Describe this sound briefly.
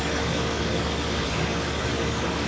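Steady noise of an impact-of-jet test rig running: its water pump hums and the jet of water sprays and splashes inside the vane chamber, with no sudden events.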